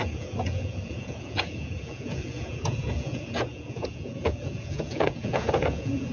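Hard plastic clicks and knocks from the UPS's plastic case being handled and pressed back together, a handful of separate sharp strokes over a steady low rumble.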